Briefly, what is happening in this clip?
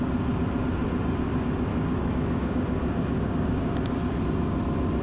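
Steady drone of a ship's engine-room machinery running continuously, with a few faint steady tones in it.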